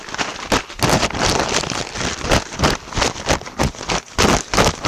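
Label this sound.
knocking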